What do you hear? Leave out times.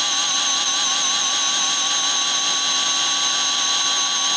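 Cordless drill running at full speed, boring a hole through a tree limb for cabling hardware.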